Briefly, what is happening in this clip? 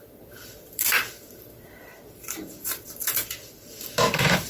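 Kitchen scissors snipping through the heads, fins and tails of small roach: several separate short cuts.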